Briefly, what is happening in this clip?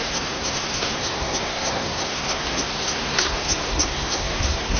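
Insect chirping in the grass, faint.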